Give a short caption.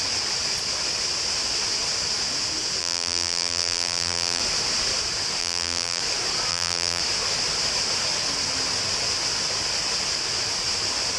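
Flowing water rushing steadily, under a constant high-pitched chorus of cicadas.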